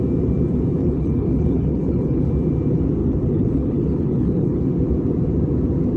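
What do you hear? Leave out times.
Airliner cabin noise in cruise: a steady low roar of the jet engines and airflow.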